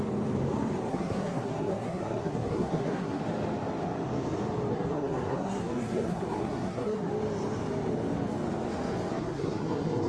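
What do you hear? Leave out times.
Winged sprint car V8 engines running steadily on the dirt oval, their pitch wavering up and down with the throttle.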